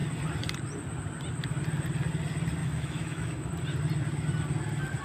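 An engine running steadily, heard as an even low drone with a fine rapid flutter.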